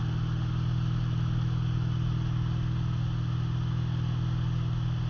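Moomba ski boat's engine running steadily at towing speed, a steady low hum over the rush of the wake.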